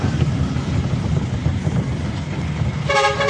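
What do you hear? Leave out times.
Bus engine running with a steady low rumble, heard from inside the moving bus.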